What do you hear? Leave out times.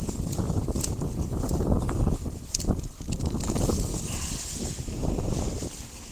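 Rustling and crackling of leafy daikon radish tops and soil as a hand reaches in among the plants and pulls a radish from the ground, over a low rumble.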